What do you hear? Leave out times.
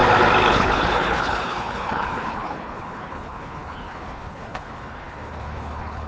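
Preserved bus engines running.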